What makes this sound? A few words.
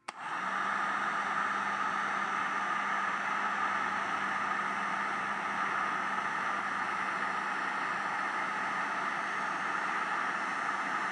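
hair dryer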